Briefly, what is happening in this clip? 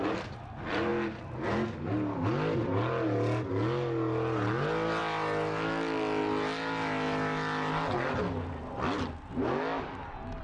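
Off-road hill-climb buggy engines revving hard in repeated bursts as the cars claw up loose sand slopes. The pitch swoops up and down over and over, with brief drops where the driver lifts off the throttle.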